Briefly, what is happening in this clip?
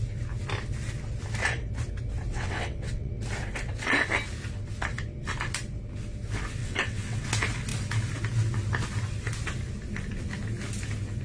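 Bubble wrap and plastic packaging rustling and crackling in irregular bursts as bicycle rear-seat parts are unwrapped, with occasional clicks and clinks as the parts are handled. A steady low hum runs underneath.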